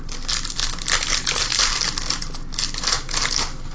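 Hockey card pack wrapper being torn open and crinkled, a run of crackly rustles from about half a second in until near the end.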